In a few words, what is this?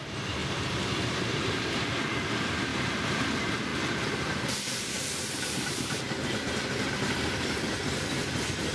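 freight train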